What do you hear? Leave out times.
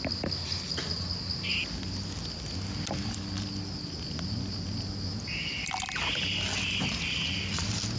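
A wooden stick stirring acid into fresh rubber latex in a collection cup, with scattered taps and scrapes against the cup.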